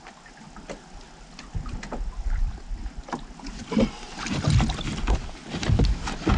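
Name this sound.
water splashing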